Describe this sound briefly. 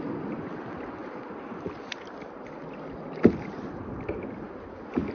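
Small sea waves lapping against a plastic sit-on-top kayak hull, with a few short sharp knocks.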